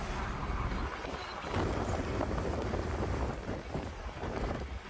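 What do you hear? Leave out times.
A car driving along a road, heard from inside: road and engine rumble with wind buffeting the microphone in uneven gusts.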